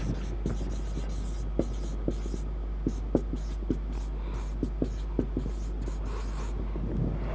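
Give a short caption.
Marker pen writing on a whiteboard: scattered light taps and scratches of the tip.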